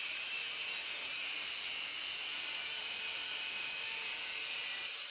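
Angle grinder with a thin cut-off wheel cutting through 1/4-20 steel threaded rod (all-thread): a steady, high grinding sound, the wheel biting into the steel.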